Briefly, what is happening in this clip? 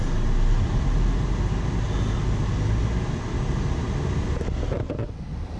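Dodge Journey's A/C blower running on Max A/C: a steady rush of air from the dash vents, with the engine running underneath.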